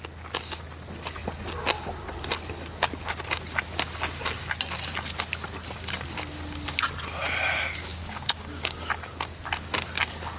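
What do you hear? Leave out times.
Close-up eating sounds of bibimbap.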